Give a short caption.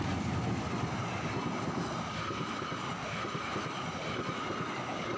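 Argo Wilis express passenger train passing close by: its coaches' wheels run loudly and steadily over the rails with a continuous clatter, and a steady high ringing tone rides over the noise.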